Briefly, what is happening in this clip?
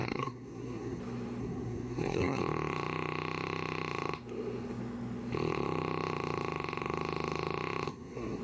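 A sleeping mastiff snoring.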